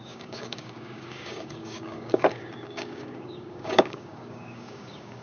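Stiff, weathered canvas and vinyl being handled by hand: faint rustling, with a pair of sharp clicks about two seconds in and another near three and a half seconds in.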